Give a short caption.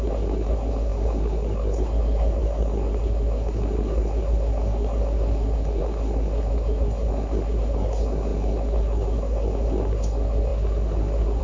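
Steady low rumble and hum of background noise, unchanging throughout.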